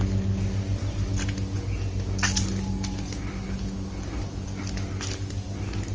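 Footsteps on a paved path, short sharp steps about once every half second to second, the strongest about two seconds in, over a steady low hum.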